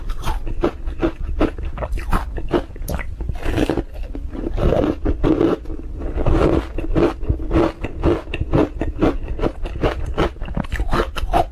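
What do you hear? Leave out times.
Close, loud crunching of a stick of frozen ice coated in matcha powder being bitten and chewed, a rapid run of sharp cracks with no pause.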